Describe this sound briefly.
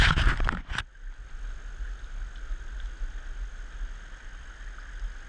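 Steady rushing of river water with a low wind rumble on the microphone.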